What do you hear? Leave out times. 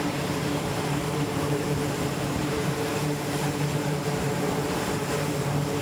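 F/A-18 jet engines running loud and steady: a dense rush of noise with a steady low hum beneath it.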